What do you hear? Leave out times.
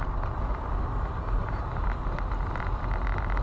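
Car driving on a loose gravel road, heard from inside the cabin: a steady low rumble of tyres on gravel.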